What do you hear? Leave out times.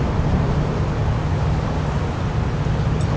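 Steady low outdoor rumble.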